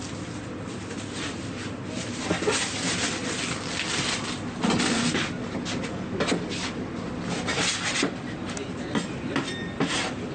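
Kitchen work noises: scattered knocks and clinks over a steady background noise, with a few sharper knocks in the second half.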